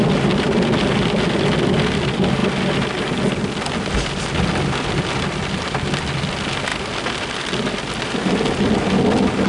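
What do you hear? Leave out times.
Thunder rumbling over steady rain. The rumble swells several times.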